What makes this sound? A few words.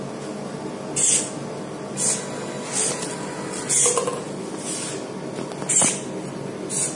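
servo motor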